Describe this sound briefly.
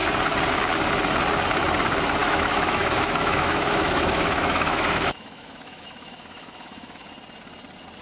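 Navy Seahawk helicopter hovering low over the water, its rotor noise loud and steady.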